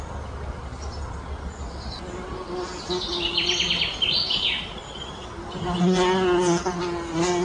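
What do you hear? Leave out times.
A buzzing insect, likely a fly, passes close by.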